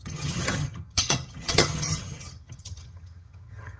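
Dual-layer (zebra) fabric roller blind being handled and opened by hand: fabric rubbing and sliding in several strokes, with a few sharp clicks, going quieter in the last second or so.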